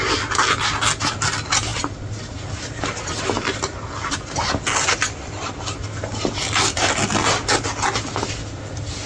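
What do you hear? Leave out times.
Scissors cutting into a Wellensteyn Schneezauber jacket: irregular snips and fabric rustling and tearing.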